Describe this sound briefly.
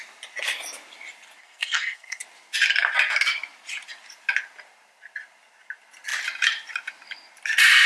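Plastic window-switch bezel from a 2019 RAV4 door being worked by hand, a flathead screwdriver prying the switch out of its housing: scattered short clicks, snaps and scrapes of plastic and clips.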